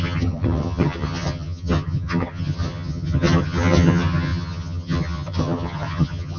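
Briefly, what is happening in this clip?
Oars dipping, splashing and knocking as a small two-person inflatable boat is rowed, in irregular strokes and thumps.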